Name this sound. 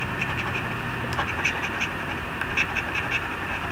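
scratch-off ticket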